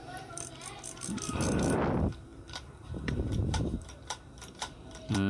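Olympic spinning fishing reel being handled and turned: small clicks and rattles of the mechanism, and a whirr that swells and fades as the rotor turns about one and a half seconds in and again a little later. The reel turns very smoothly.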